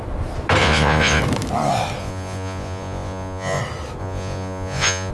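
Metal-on-metal clanks of wrenches working large steel bolts: one loud clank about half a second in, then a few lighter knocks and a sharp click near the end, over a low steady rumble.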